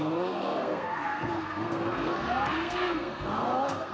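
Lamborghini Gallardo V10 sports car revving as it spins its tyres in donuts. The tyres squeal continuously, the squeal sweeping up and down in pitch over the engine's rumble.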